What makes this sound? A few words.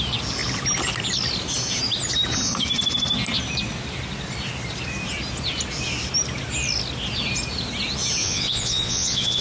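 bird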